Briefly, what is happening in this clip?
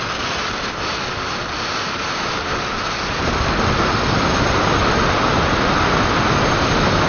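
Electric angle grinder cutting into a wall.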